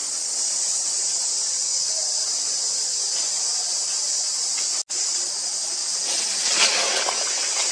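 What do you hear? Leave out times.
Steady, high-pitched chorus of insects.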